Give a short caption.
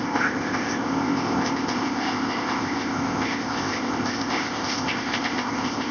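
Demolition excavators, a Hitachi 250 and a JCB, running steadily.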